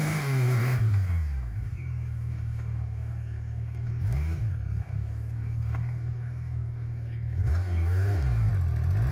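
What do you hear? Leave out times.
Turbocharged Yamaha YXZ1000R side-by-side's three-cylinder engine running.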